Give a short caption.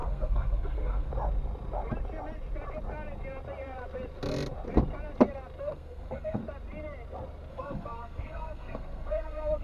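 In-cabin road noise of a car driving slowly over a rough, potholed road.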